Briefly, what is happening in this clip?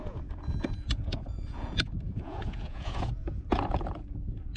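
Wind buffeting the microphone, with a string of clicks and clacks as a battery is clipped onto a Nemo cordless underwater hull cleaner and a brush head is snapped onto its hex chuck.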